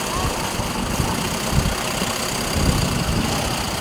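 Small sedan, a Fiat Siena, driving slowly over a muddy, stone-strewn street: engine running at low speed with uneven low rumbling from the tyres on the rough surface.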